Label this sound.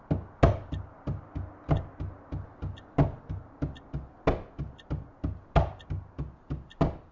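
knocking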